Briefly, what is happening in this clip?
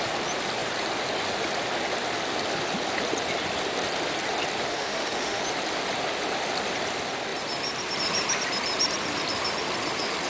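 Rushing water of a fast mountain river.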